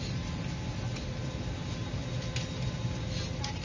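Airliner cabin noise on the ground during boarding: a steady low rumble from the ventilation, with a faint steady whine over it and passengers' voices in the background.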